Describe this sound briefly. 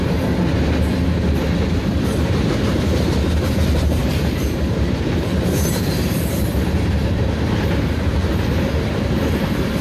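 Freight train tank cars rolling past: a steady rumble and clatter of steel wheels on the rails.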